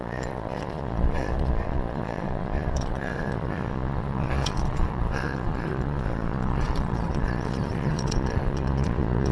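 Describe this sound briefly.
Wind buffeting a body-mounted microphone, with scattered light metallic clicks of carabiners and quickdraws being handled on the rock.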